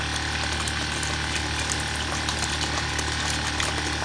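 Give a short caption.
Small 12-volt pump running steadily, circulating Evapo-Rust solution through a hose and pouring it back into a stainless tank from a brass elbow, the liquid splashing into the bath over a constant low hum.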